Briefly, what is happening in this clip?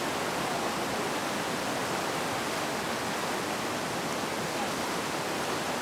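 Shallow mountain river rushing over boulders and pebbles in small rapids: a steady, unbroken rush of water.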